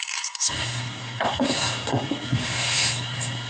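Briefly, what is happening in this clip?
Brother XL2600i electric sewing machine stitching in short runs, starting and stopping over and over as the seam is guided and turned at corners.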